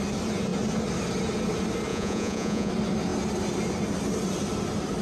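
Mecca Turn 460x1000 centre lathe running with its lead screw engaged for carriage feed: a steady gearbox hum with a constant low tone.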